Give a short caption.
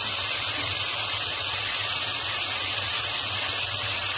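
Diced chicken breast frying in oil in a pan: a steady sizzle, with faint scattered taps of a knife on a wooden cutting board.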